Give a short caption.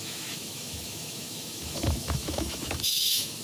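Kitchen faucet running as raspberries are rinsed in their plastic container.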